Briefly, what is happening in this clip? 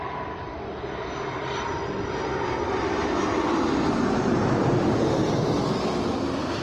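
Jet engines of an Airbus A330-243 (Rolls-Royce Trent 700) on landing approach, growing louder as it passes low overhead.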